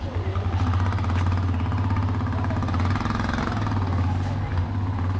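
Steady low drone of a motor engine running close by, over general street noise.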